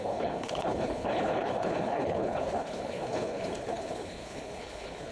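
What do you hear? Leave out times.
Wind and rolling noise on an action camera's microphone as a bicycle is ridden, a steady rushing sound.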